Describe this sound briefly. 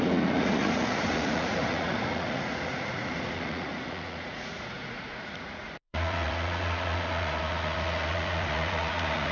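A diesel multiple unit pulling away.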